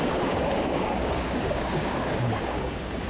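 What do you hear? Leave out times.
Small waves washing and splashing against the boulders of a rock jetty: a steady, even rush of water.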